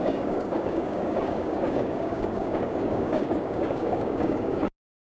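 Freight train's railcars rolling across a timber trestle: a steady rumble with occasional faint clicks of wheels over rail joints. The sound cuts off abruptly to silence about four and a half seconds in.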